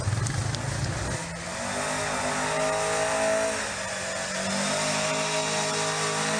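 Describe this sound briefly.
A car engine pulling hard up a steep trial section.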